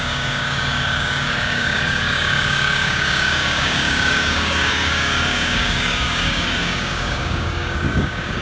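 Motor vehicles running on a snow-covered road: a steady low engine hum with a continuous hiss and a faint high whine through the first half. The low hum grows stronger near the end as the SUV pulls away.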